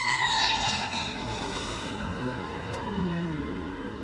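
An emergency-vehicle siren wails in the background. Its pitch falls slowly, then rises slowly again from about one and a half seconds in.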